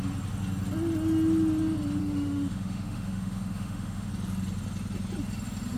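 Gasoline lawn mower engine running steadily, an even low drone. About a second in, a higher held tone sounds for under two seconds, sinking slightly in pitch.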